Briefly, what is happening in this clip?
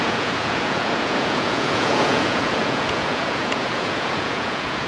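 Small waves washing at the water's edge, a steady rushing hiss that swells and eases slightly.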